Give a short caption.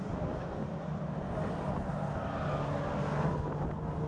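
Several old banger-racing saloon cars with small engines running and revving together around an oval track, engine pitch rising and falling, with tyres skidding and squealing.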